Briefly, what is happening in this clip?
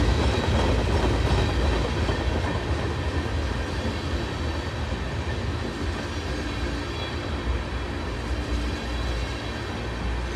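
Freight train of tank cars and covered hoppers rolling past: a steady low rumble of wheels on rail with rapid clicking and clacking over the joints, and a faint high wheel squeal at times.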